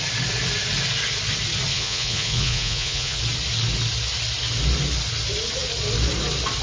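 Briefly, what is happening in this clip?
Daing (split, sun-dried salted fish) frying in hot oil in a wok, a steady sizzle.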